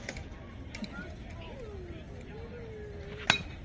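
Baseball bat hitting a pitched ball once, a sharp metallic ping about three and a half seconds in, with faint voices in the background before it.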